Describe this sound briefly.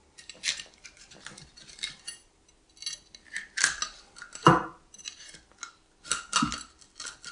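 Cutting the gills and guts out of a striped beakfish: a string of irregular crunching cuts, clicks and knocks of the blade and fish against the cutting board.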